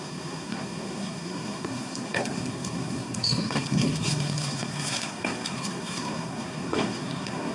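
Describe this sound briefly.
Tennis balls being struck by rackets and bouncing on a hard court during a rally.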